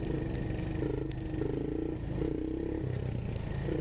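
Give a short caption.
Four-wheeler (ATV) engine running and being revved, its pitch rising and falling in waves as the throttle is worked.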